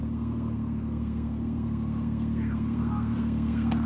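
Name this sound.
snowmobile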